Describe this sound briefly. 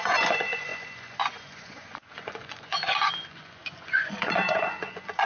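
Metal slotted spatula scraping and clinking against an aluminium cooking pan and a clay plate as boiled fish pieces are lifted out, in a scattered series of short knocks with a little metallic ringing.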